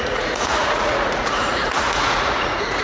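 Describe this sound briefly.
Badminton play on several courts: rackets hitting shuttlecocks with sharp clicks, and court shoes squeaking briefly on the floor, with voices in the background.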